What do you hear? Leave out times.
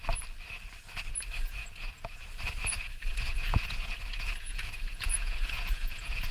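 Mountain bike rattling down a rough rocky trail: tyres crunching over loose stone, with the chain and frame clattering in many sharp knocks over a steady low rumble.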